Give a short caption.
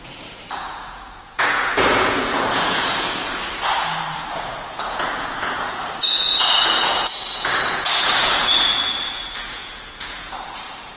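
Table tennis ball struck back and forth by the bats and bouncing on the table in several rallies. Each hit is a sharp ringing tock with a short echo in the hall.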